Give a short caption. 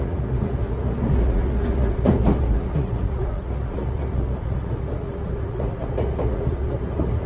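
Semboku 7020 series electric train running, heard from above the bogie of a motor car with Hitachi two-level IGBT VVVF traction equipment.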